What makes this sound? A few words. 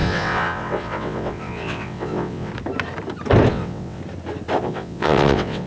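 man, car door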